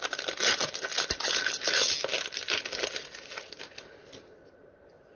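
Foil wrapper of a 2017 Score football card pack crinkling and tearing as it is opened and the cards are pulled out. It dies away about four seconds in.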